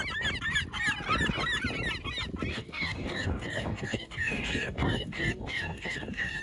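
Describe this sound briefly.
A flock of gulls calling over one another in a constant, loud squabble, young birds and adults fighting with beating wings.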